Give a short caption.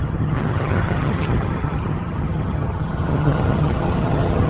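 Semi truck's diesel engine running at a steady, even pitch, with a constant low drone.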